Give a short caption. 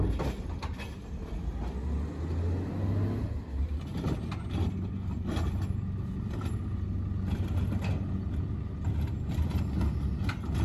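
Natural-gas CCC refuse truck with a Heil Rapid Rail automated side-loader arm running, its engine revving up and down in pitch as it drives the hydraulics to lift and dump carts.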